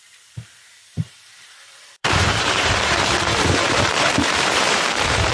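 Rain falling steadily, starting abruptly about two seconds in after near silence broken by two soft thumps.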